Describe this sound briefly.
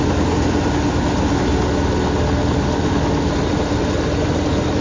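Tractor-driven threshing machine running steadily under load while crop is fed in. A constant, loud mechanical drone with a few steady tones from the engine, belt and threshing drum.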